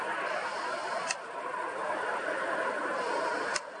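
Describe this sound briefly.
Steady noise of road traffic, with a few faint clicks scattered through it.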